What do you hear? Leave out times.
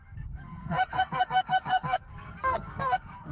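Goose calling: two fast runs of clucks.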